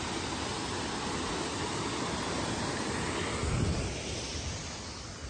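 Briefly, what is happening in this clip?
Waterfall rushing.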